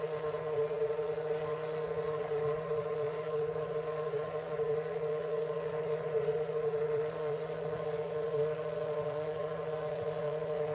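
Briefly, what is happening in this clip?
Caterham T127 Formula One car's Cosworth 2.4-litre V8 running loud at a steady high idle during its warm-up, its pitch holding level with no revving.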